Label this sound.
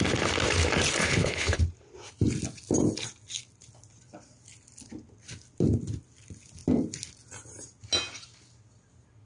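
paper bag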